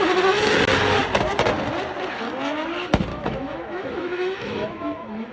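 Drift car's engine revving up and down as it slides, with its tyres skidding, and a single sharp bang about two and a half seconds in. The sound fades toward the end.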